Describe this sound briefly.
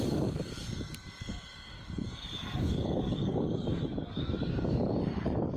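Heavy wind buffeting the microphone in gusts.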